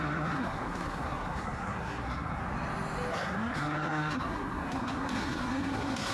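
Cattle mooing: two short calls that rise and fall in pitch, the first at the start and the second about three and a half seconds in, then a longer, flatter moo.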